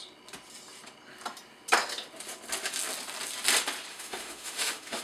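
A cardboard model kit box being opened and its contents handled: a sharp snap about two seconds in, then a few seconds of crinkling and rustling of paper and plastic wrap.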